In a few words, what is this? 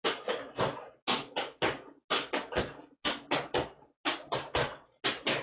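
footsteps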